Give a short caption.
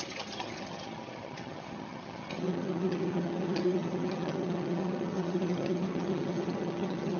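Kuppet portable washing machine agitating a wash load.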